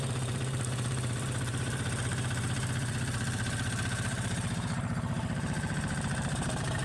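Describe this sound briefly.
Small fishing boat's engine running steadily at an even speed, a loud, constant hum.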